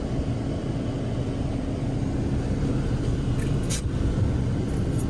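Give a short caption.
Toyota truck's engine running as the truck drives slowly.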